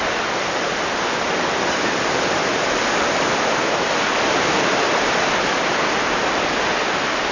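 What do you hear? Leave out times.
Ocean surf washing onto the beach: a steady, even rushing.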